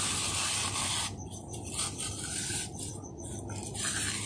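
Hand concrete edger scraping and rubbing along the edge of a partly set concrete sidewalk slab, in a few strokes, to round and smooth the edge.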